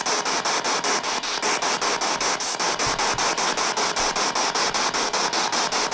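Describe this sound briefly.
Ghost-box radio sweeping through stations.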